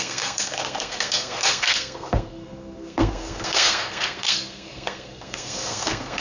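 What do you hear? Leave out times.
Clear plastic packing wrap being pulled off a laptop, crinkling and crackling in quick irregular runs.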